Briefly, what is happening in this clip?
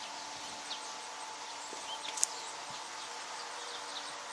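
Outdoor farm ambience.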